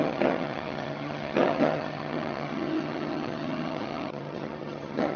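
Steady mechanical hum with a faint held tone, and a few brief knocks near the start and about one and a half seconds in.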